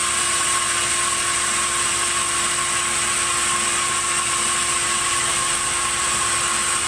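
A sawmill's log saw and its drive motor running steadily: an unbroken whine with a constant hum beneath it, over a steady hiss.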